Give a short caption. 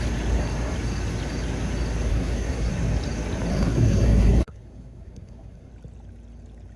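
Water pouring and trickling steadily into a pond.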